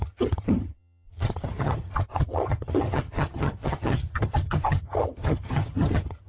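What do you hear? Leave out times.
Irregular knocking, clacking and scraping from a wooden whack-a-mole cat toy as a kitten paws at its pop-up mouse pegs. The sound comes in quick clusters of short hits.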